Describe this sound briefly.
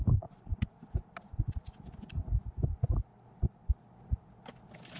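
Workbench handling noise: irregular clicks and knocks as small quadcopter frames and parts are picked up and set down on a silicone work mat.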